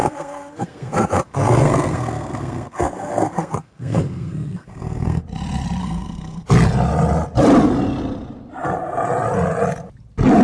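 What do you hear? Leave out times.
Tiger roaring and growling over and over.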